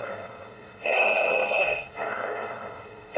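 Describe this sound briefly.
Darth Vader-style respirator breathing from a Vader helmet.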